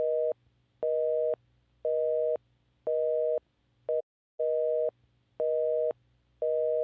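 Telephone busy signal: a steady two-tone beep sounding for about half a second, once a second. About three and a half seconds in, one beep is cut short and there is a brief gap before the pattern resumes.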